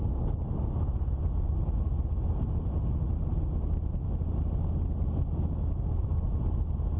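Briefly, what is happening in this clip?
A vehicle's engine running steadily at road speed, its low hum constant, with wind rushing over the microphone.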